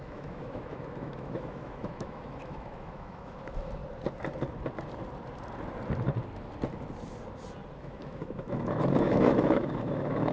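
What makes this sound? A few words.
longboard wheels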